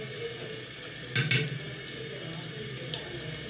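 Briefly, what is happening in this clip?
Water tap running steadily into a bathroom sink.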